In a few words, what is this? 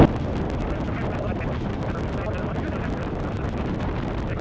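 UTV engine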